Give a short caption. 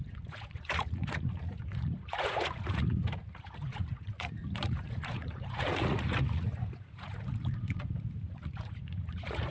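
Sea water slapping and splashing irregularly against a bamboo-outrigger fishing boat, over a steady low rumble of wind on the microphone.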